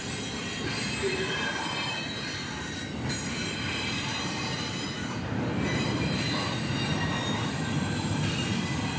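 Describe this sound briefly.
Intermodal freight cars, double-stack container well cars and trailer flatcars, rolling past at close range: a steady rumble of steel wheels on rail, with high-pitched wheel squeal.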